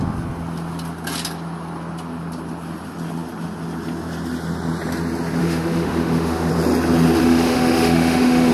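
Makita DLM460 cordless lawn mower running while cutting grass: a steady electric-motor hum with the whirr of the blade, growing louder as the mower comes close, then breaking off just before the end.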